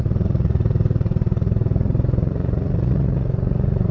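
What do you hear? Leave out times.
Motorcycle engine running while riding slowly. It gets louder and eases off several times as the bike speeds up and slows.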